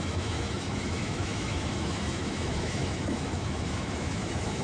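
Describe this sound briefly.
Freight train of covered biomass hopper wagons rolling past steadily, its wheels running over the rails.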